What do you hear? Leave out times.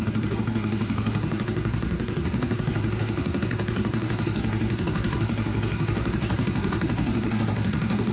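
2014 Yamaha YZF-R125's single-cylinder four-stroke engine idling steadily through an aftermarket Lextek exhaust, running evenly with no knocks or bangs.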